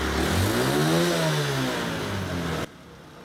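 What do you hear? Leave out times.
70cc single-cylinder four-stroke motorcycle engine, newly fitted with twin carburettors, running loud and revved up and back down.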